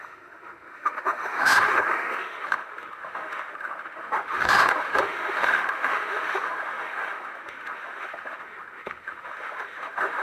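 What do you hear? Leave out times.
Water rushing and sloshing around a sea kayak as it is paddled through choppy water.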